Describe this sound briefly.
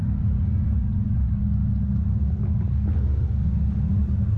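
Jet ski engine running steadily underway, heard from on board as a loud, even low drone, with a few faint ticks over it.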